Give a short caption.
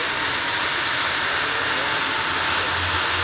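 Handley Page Victor's four Rolls-Royce Conway turbofan engines running as the bomber taxis.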